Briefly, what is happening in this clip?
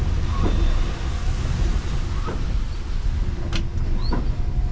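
Scania multi-axle bus running at road speed, heard from the driver's cab: a steady low rumble of engine and tyres on a wet road, with a few faint short ticks and knocks.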